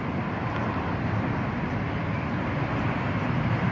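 A steady low outdoor rumble, swelling slightly toward the end.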